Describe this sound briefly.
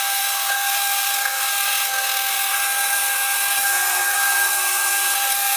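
Milling machine spindle running with a steady whine while a drill and end mill cut holes and slotted holes through a welded steel bracket.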